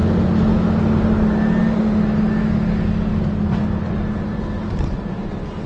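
A motor vehicle's engine running nearby with a steady low drone that fades out about five seconds in.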